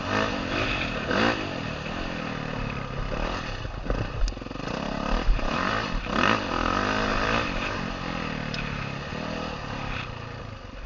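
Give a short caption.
Dirt bike engine heard from the rider's helmet, revving up and easing off again and again as the throttle opens and closes.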